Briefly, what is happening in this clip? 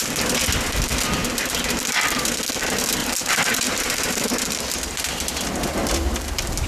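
Wood fire crackling inside a clay tandoor.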